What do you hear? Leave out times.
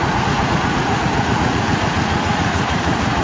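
Single-cylinder Chinese diesel shallow engine of a homemade lotahamba mini truck running under a heavy load as the truck drives. It keeps up a steady, rapid, even chugging beat.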